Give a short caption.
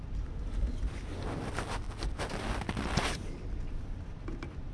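Small fly-tying scissors trimming the rubber legs on a foam fly held in a vise.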